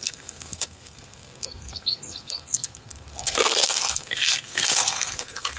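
Footsteps crunching on dry leaves, twigs and loose stones, loudest about three and a half and five seconds in, with scattered small clicks. A few short high bird chirps sound about two seconds in.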